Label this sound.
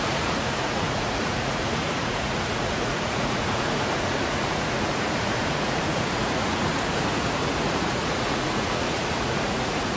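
ocean surf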